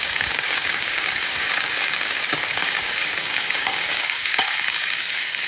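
Pork steak frying in a pan over a small twig-fire stove: a steady sizzle with a few sharp pops.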